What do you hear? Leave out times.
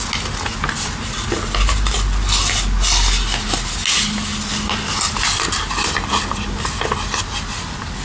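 A square sheet of origami paper being folded and creased by hand: irregular crinkles and sharp crackles of paper.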